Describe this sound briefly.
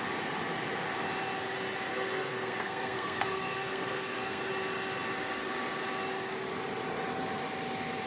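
Hoover Elite-based direct-air upright vacuum running in tool mode through its hose and crevice tool: a steady motor whine over rushing air.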